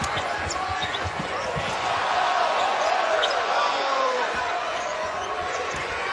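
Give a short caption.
Basketball arena game sound: steady crowd noise, with a ball dribbling on the hardwood court and sneakers squeaking as players move.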